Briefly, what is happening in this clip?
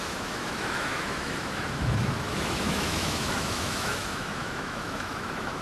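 Storm sound of wind and crashing waves: a steady rush that swells and eases.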